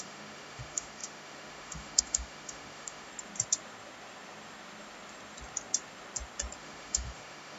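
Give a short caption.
Computer keyboard being typed on: sharp key clicks in uneven runs with short pauses, over a faint steady hiss.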